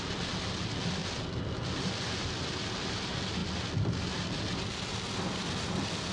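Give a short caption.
Heavy tropical-storm rain pelting a car's windshield and roof, heard from inside the cabin as a loud, steady hiss.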